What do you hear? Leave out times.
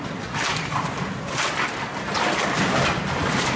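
Cat 226B skid steer loader's diesel engine running steadily under load while its grapple bucket crushes wooden racking, with repeated irregular crashes, thumps and cracking of breaking lumber.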